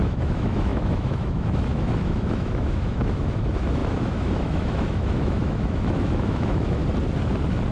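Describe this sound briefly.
Steady wind rushing over a car-mounted camera's microphone, with tyre and road noise, as the car drives at a constant pace.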